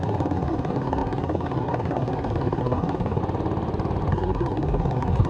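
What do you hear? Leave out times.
An engine running steadily, a constant even hum.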